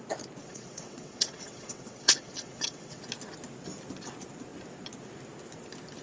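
Computer keyboard being typed on: a dozen or so soft keystroke clicks at uneven gaps, one louder keystroke about one and a half seconds in.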